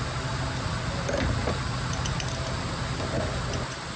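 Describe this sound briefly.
Irregular metallic clinks and taps of hand tools and bolts against engine parts during removal of the starter, over a steady low hum from the workshop.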